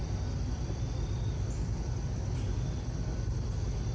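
Outdoor background: a steady low rumble with a faint, steady high drone of insects over it.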